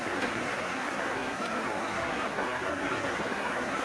대한민국 서울특별시 서초구 반포4동 고속터미널 4층 - Seoul Express Bus Terminal, 4F, Old Escalator
Seoul Express Bus Terminal, 4F, old escalator making low clanging noise with no passenger around.
서울 고속버스터미널 경부선 4층, 오래된 에스컬레이터 소음
9 September 2019, 17:21